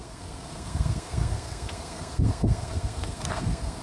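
Wind buffeting the microphone: an uneven low rumble with two stronger gusts about two and a half seconds in.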